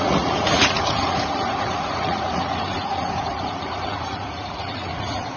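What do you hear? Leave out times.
Indian Railways electric multiple unit train running away into the distance, its rumble and a faint whine steadily fading, with a few short rushes of noise.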